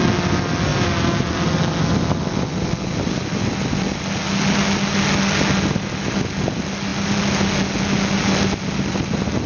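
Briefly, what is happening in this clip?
Gaui 330X quadcopter's four brushless motors and propellers running in flight, a steady hum whose pitch shifts up and down as the throttle changes.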